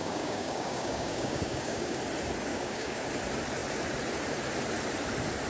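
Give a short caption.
Glacier-fed mountain river, the Bhagirathi (Ganga), rushing steadily in a continuous loud roar of white water.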